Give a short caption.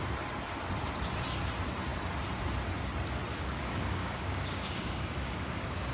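Strong typhoon wind blowing steadily, with a heavy low rumble of wind on the microphone.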